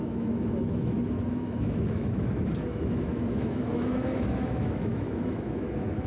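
Hong Kong double-decker tram running along its rails: a steady rumble of wheels on track with a low motor hum, and a single sharp click about halfway through.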